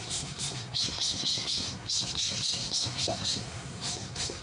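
Short hissing puffs of air from a squeezed rubber bulb puffer, a Tim Holtz Distress marker tool, blowing across wet alcohol ink. There are several puffs a second, starting about a second in and dying away after about three and a half seconds.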